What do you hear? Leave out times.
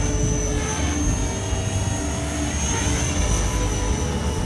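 Blade 450 3D electric RC helicopter flying aerobatics, a steady high whine over a rotor wash that swells and sweeps in pitch as it manoeuvres.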